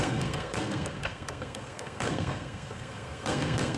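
Aerial firework shells bursting in the sky: a string of sharp bangs, the loudest about a quarter of a second in, just before a second in, a little after two seconds and twice near three and a half seconds in, with smaller cracks and a low rolling echo between them.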